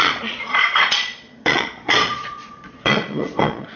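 Dishes and cutlery clattering in a series of about six sharp knocks and clinks as plates and utensils are handled, one clink ringing briefly about halfway through.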